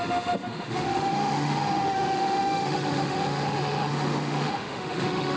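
Go-kart's small engine running steadily under way, with a steady high whine over its drone; it eases off briefly under a second in and again near the end.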